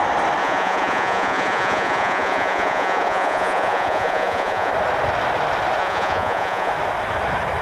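British Rail diesel-hauled train passing close by at speed: a steady, loud rumble of engine and wheels on the rails that slowly fades over the last couple of seconds as the train draws away.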